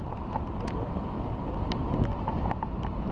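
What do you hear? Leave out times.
Storm wind buffeting the microphone in a loud, steady rumble over heavy surf breaking against a harbour jetty, with scattered sharp ticks.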